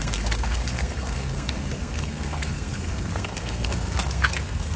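Dense crowd of koi jostling at the water's surface, a continuous wet splashing with many quick slaps and gulping smacks from mouths and fins breaking the surface.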